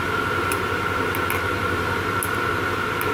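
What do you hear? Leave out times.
Small metallic clicks as alligator clips are handled and clipped onto a car battery terminal.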